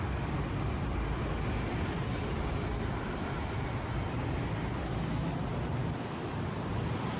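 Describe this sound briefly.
Busy road traffic.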